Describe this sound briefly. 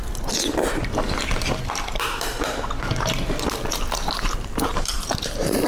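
Eggshells cracking and crackling as boiled eggs are peeled by hand, mixed with close biting and chewing; many short sharp cracks and clicks throughout.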